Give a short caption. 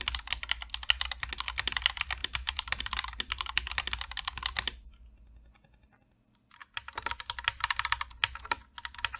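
Fast typing on a mechanical keyboard fitted with Momoka Frog V3 factory-lubed linear switches: a dense, continuous run of keystrokes.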